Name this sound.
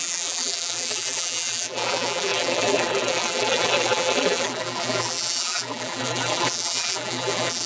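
belt grinder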